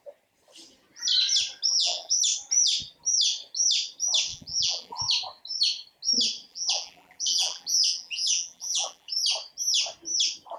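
A bird calling in a rapid run of short, high, falling chirps, about three a second, that stops a second or two before the end, followed by a brief hiss.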